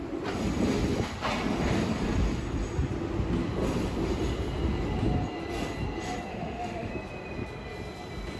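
Hong Kong double-deck electric tram running along its street track, heard from on board: a steady rumble of wheels on rail. Two short knocks come about a half and one and a half seconds in, and a faint high wheel squeal slowly falls in pitch in the second half.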